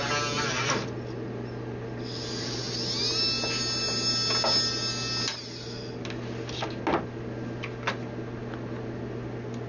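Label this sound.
drill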